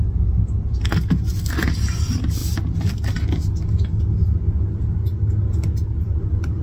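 Soft scraping and rustling as feet in flip-flops shift against the phone, strongest about a half to two and a half seconds in, with scattered small clicks over a steady low hum.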